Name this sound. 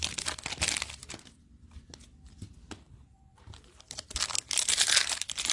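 foil wrapper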